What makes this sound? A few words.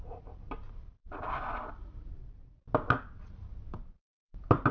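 metal parts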